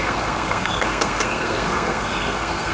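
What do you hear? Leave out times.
Small birds chirping faintly in short, high calls over a steady outdoor hiss.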